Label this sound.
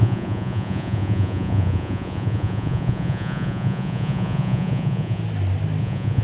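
car engine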